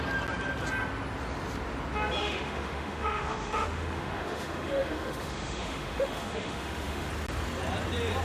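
Street background: a steady low traffic rumble with faint voices of passers-by.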